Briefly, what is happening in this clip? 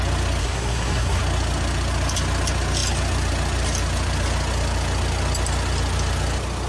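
1954 Allis-Chalmers WD45 tractor engine idling steadily.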